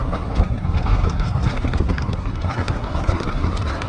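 Downhill mountain bike running fast down a rough dirt trail: wind buffeting the on-board action camera's microphone, with tyre noise and rapid, irregular clicks and rattles of the bike over roots and rocks.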